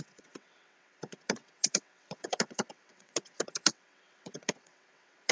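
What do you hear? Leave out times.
Computer keyboard keys clicking in irregular clusters of a few presses at a time, with short pauses between.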